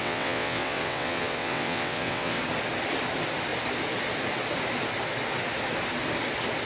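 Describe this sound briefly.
Water spilling steadily from a stone-clad wall water feature into a plunge pool: a continuous, even splashing rush.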